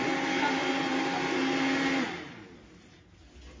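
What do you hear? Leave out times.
Vitamix blender running at high speed, blending a smoothie with a steady, loud motor sound.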